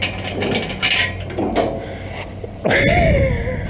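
Steel cattle-pen gate being unlatched and opened: a few light metal clinks from the gate and its chain, then about three seconds in a sudden knock followed by a wavering tone about a second long that falls in pitch.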